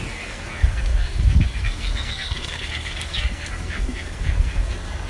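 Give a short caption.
Domestic ducks calling in short high calls.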